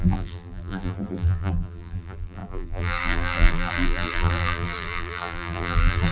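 Conventional slow-pitch jigging reel being worked by hand, the spool thumbed and then the handle cranked. A steady whirring hiss starts abruptly about three seconds in, over low rumble and light clicks.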